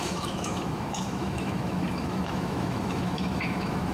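Close-miked chewing of soft braised oxtail meat: small wet mouth clicks and smacks, scattered irregularly.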